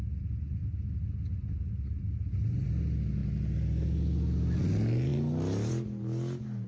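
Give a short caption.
Turbocharged 6.2 LS V8 of a Chevrolet Silverado crew cab revving hard while doing donuts in snow. The engine pitch climbs and falls over and over as the wheels break loose.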